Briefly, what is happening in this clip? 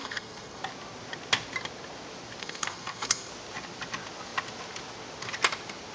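Irregular light plastic clicks and taps from the casing of an Ei166RC optical smoke alarm as it is handled and fitted back together.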